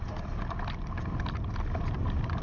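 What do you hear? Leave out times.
Mountain bike ridden fast over bumpy grass and sand, heard from a camera mounted on the bike: many small rattling knocks over a low, continuous rumble.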